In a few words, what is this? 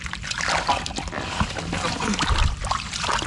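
water splashing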